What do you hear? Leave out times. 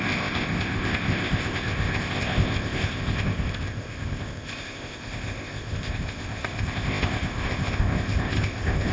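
Steady wind and water noise aboard an inflatable boat on open water, with wind buffeting the microphone.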